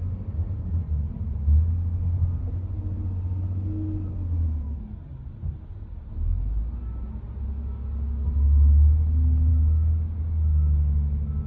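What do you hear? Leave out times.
Diesel engine of an SDLG wheel loader rumbling and revving up and down as the loader pushes into a sand pile and lifts its bucket.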